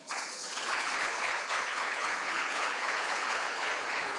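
Audience applauding in a hall. The clapping starts a moment in and builds within about a second to a steady, dense applause.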